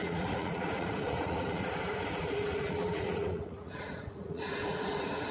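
Ship's steering gear machinery running with a loud, steady mechanical noise and a steady hum. It turns briefly quieter and duller for about a second past the middle.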